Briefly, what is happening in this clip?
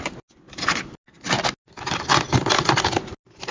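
Hands handling plastic food-storage containers and packaging while restocking a fridge: a quick, uneven run of taps, clicks and knocks as containers and lids are set down, with short stretches of rustling.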